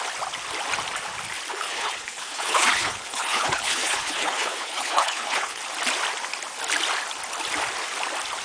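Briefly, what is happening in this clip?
Water lapping and splashing against a shore in uneven surges.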